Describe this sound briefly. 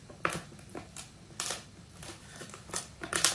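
Italian greyhound puppy chewing a dried pig ear.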